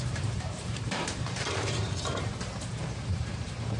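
A few light clicks and taps as a small transformer and its soldered wire leads are handled on a wooden bench, over a steady low hum.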